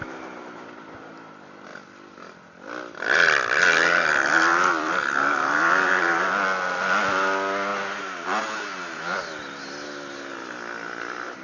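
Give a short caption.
Dirt bike engine on a motocross track, revving up and down repeatedly as the throttle opens and closes and the gears change.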